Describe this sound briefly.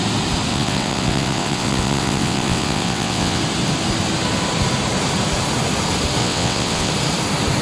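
Mountain stream rushing down a small rocky cascade: a steady, loud rush of water.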